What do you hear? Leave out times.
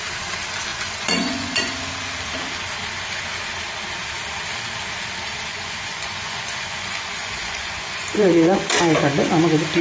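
Oil sizzling steadily as chopped garlic, green chillies and curry leaves fry in an iron kadai. A spoon stirs them.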